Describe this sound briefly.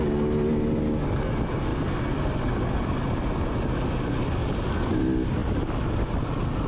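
A 2019 KTM EXC 300 TPI's single-cylinder two-stroke engine revving under way, its pitch rising and falling over and over as the throttle is worked.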